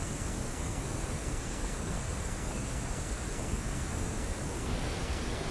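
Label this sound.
pink noise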